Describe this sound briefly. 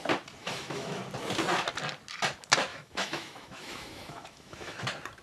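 Small RC car parts being handled on a workbench.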